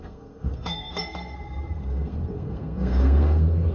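Toden Arakawa Line tram pulling away from a stop. Its bell dings twice in quick succession about a second in, the two-ding departure signal. A low rumble of motors and wheels then builds as it gets moving, loudest near the end.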